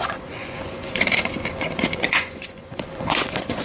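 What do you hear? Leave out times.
A handful of sharp plastic clicks and knocks as a DVD is lifted out of a portable DVD player and a DVD case is handled.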